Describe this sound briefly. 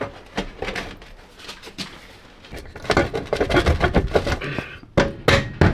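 Knocks and clunks of a bus driver's seat with a metal base being carried in and set down on the floor by the steering column.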